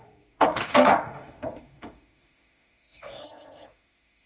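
Cant hook knocking and clanking against a maple log and the steel sawmill bed as it is set to turn the log: several sharp knocks with a short ring in the first two seconds. About three and a half seconds in comes a brief scrape with a high squeak.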